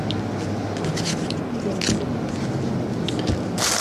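Trading cards in plastic holders being handled on a tabletop: a few light clicks and scrapes, with a louder sharp rustle near the end, over a steady room hum.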